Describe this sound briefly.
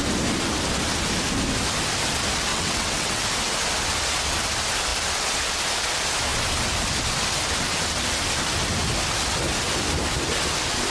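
Heavy rain pouring steadily.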